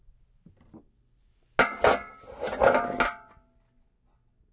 FX Anvil 02
Metal clanking (pitch lowered and used in a scene with metalwork).
impact, metal, strike, clank